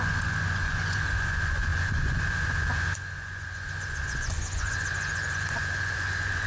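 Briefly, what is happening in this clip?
Garden birds calling: scattered short chirps and calls over a steady high-pitched drone that drops out briefly a few times.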